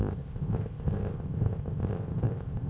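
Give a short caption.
Steady low rumbling noise of riding a road bike uphill: road and wind noise picked up by a camera mounted on the bicycle.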